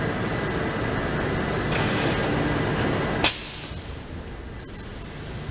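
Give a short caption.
Yarn-bobbin bagging machinery running in a mill.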